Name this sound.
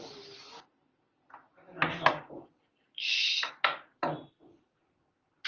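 pressure cooker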